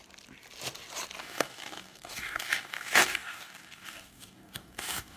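A padded mailing envelope and its paper-wrapped contents crinkling and rustling in irregular handling strokes as the wrapped DVD is worked out of the envelope. The loudest rustle comes about three seconds in.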